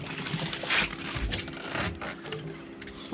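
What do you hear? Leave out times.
Water splashing and trickling around a fishing boat.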